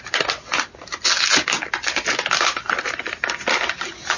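A small brown paper envelope being torn open and handled: irregular tearing and crinkling of paper, loudest a little over a second in.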